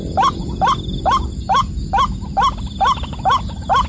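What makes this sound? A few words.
waterhen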